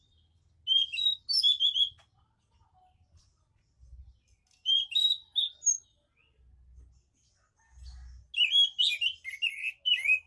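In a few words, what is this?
thrush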